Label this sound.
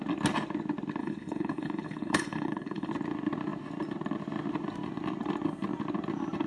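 coffee maker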